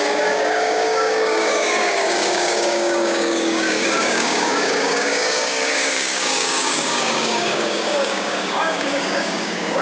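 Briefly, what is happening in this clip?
Modified stock car race engines running at speed around the oval as the cars take the checkered flag.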